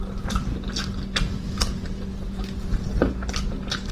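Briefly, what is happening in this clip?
Close-miked wet chewing, biting and lip smacks from eating a braised pig's trotter stewed very soft, with sticky tearing of the skin and meat.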